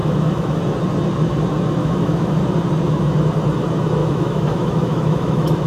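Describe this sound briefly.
A steady low mechanical hum with a hiss of noise above it, unchanging in level.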